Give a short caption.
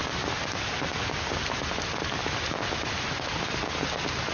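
Heavy rain falling steadily: an even hiss full of many small drop taps.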